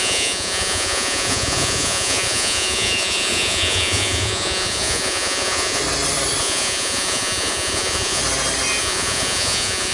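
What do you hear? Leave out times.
12-amp angle grinder on a homemade copy-lathe carriage cutting into a spinning wooden spindle: a loud high whine over a rasping cut. The whine falls and rises in pitch again and again as the grinder is worked along the turning wood.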